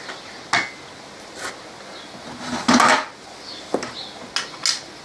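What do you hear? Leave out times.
Scattered clicks and knocks of metal tools and parts being handled.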